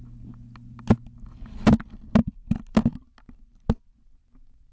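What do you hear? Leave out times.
Muffled knocks and scrapes of a camera's waterproof housing being moved and handled under water, irregular and in clusters, over a steady low hum.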